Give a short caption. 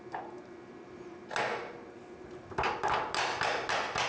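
A single knock.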